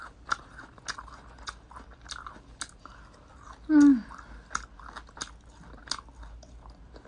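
Close-up chewing of grilled meat: wet mouth clicks and smacks come roughly every half-second. A brief vocal sound, falling in pitch, comes about four seconds in.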